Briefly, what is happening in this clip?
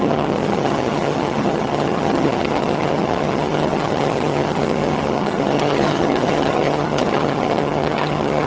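1997 Land Rover Discovery driving through deep snow, heard from inside the cabin: a steady engine and drivetrain rumble with scattered knocks and thuds.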